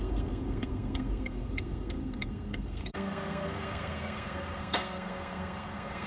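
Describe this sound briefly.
Low road and tyre rumble inside a BMW i3's cabin as the electric car drives slowly into a charging station.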